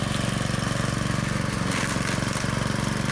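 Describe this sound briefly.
Bison gasoline push lawnmower's small engine running steadily as it is pushed through grass and rough ground.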